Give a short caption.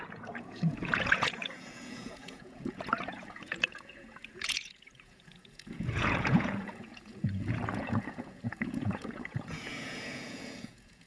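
Scuba diver's exhaled bubbles from the regulator, heard through the GoPro's underwater housing.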